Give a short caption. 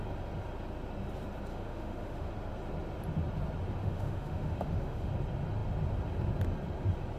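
Car engine and tyre noise heard inside the cabin as the car moves slowly.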